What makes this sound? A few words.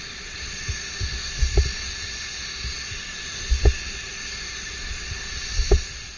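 spray gun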